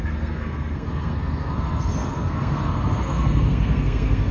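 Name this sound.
vehicle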